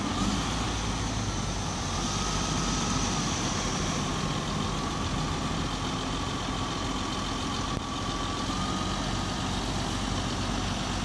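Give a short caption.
Heavy diesel engines of a semi truck and a wheel loader running steadily while the trailer is stuck on a railroad crossing.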